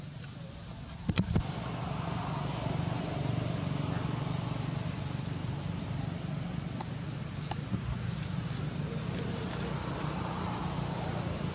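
Outdoor ambience: a steady low rumble with short, high-pitched insect trills repeating over it. A few sharp knocks come about a second in.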